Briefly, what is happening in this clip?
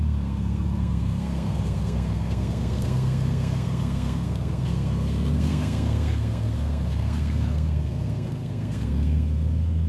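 Pickup truck engines, a Toyota Tacoma's and a Nissan Frontier's, running at low speed as the trucks crawl along a muddy off-road trail.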